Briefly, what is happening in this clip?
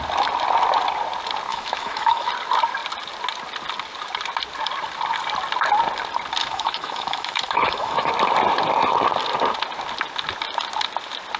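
Muffled underwater noise heard through a camera's waterproof housing: water rushing and sloshing past it in several swells, with scattered sharp clicks throughout.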